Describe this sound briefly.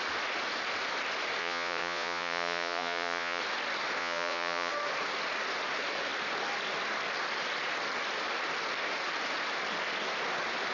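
Concert-hall audience applauding: a dense, steady clapping that holds at an even level throughout.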